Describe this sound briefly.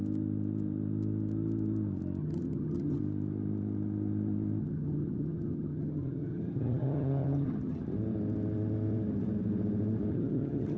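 A 2020 Kawasaki Ninja ZX-6R's 636 cc inline-four runs through an Akrapovic exhaust, holding steady low revs with a few small shifts.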